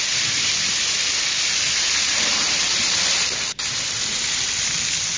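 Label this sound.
rain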